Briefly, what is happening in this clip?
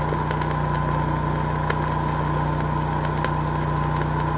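Stick-welding arc from an eighth-inch 7018 electrode crackling steadily through a flat fillet weld, over the steady running of a Lincoln Ranger engine-driven welder under load.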